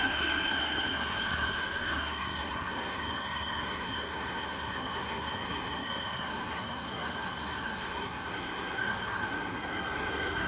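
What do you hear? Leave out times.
Detroit Diesel DD15 14.8-litre inline-six diesel engine idling steadily, with a steady high whine over its running.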